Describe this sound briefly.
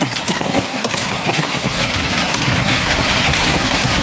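Horse hoofbeats, a quick irregular clatter of hooves.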